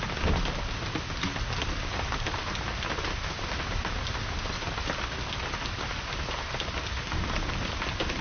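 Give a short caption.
Steady rain falling, with many individual drops ticking.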